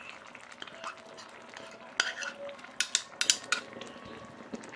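A spatula scraping yogurt mixture out of a bowl into a kadai of simmering curry, with a quick run of sharp taps and clicks against the bowl and pan about two to four seconds in, over a faint sizzle from the pan.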